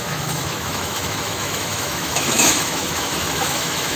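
One sharp knock of a metal spatula about two and a half seconds in, over a faint steady hiss.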